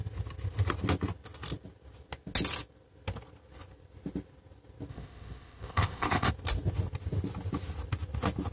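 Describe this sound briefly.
Screwdriver working screws out of a laptop's plastic base: scattered clicks, scrapes and small clatters in two bursts.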